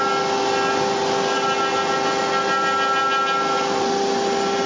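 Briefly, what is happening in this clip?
CNC router spindle running at high speed as its bit carves a wooden beam: a steady high whine with overtones over cutting noise, some tones pulsing as the bit works.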